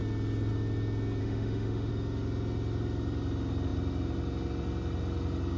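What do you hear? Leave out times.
Front-loading washing machine in its spin: the drum and motor hum and whine steadily, the pitch creeping slowly upward as the spin speed builds.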